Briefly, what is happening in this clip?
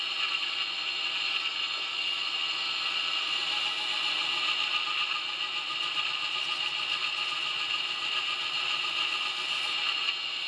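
A 2x72 belt grinder running a coarse surface conditioning (Scotch-Brite) belt, with a steel knife blade held against the platen. It makes a steady high whine.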